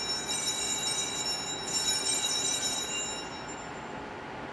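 Altar bells (sanctus bells) rung at the elevation of the chalice during the consecration: a shaken cluster of small bells, rung again about one and a half seconds in, then dying away.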